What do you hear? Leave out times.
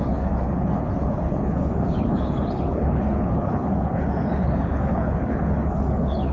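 Embraer Phenom 300's twin turbofans heard from afar as a steady low rumble while the jet rolls out and taxis after landing, with small birds chirping over it.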